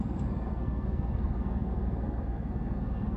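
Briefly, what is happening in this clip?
Steady low rumble of a stationary car idling, heard from inside the cabin.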